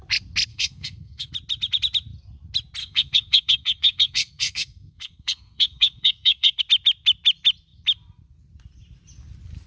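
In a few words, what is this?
bulbul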